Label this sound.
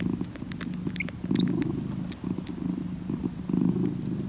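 cat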